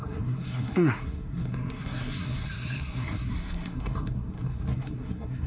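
Minn Kota Terrova electric trolling motor humming steadily as it holds the boat in spot-lock, with a short falling vocal exclamation about a second in.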